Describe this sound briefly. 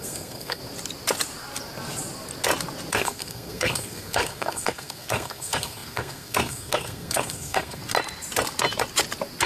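Stone pestle pounding chillies and sliced root in a heavy stone mortar.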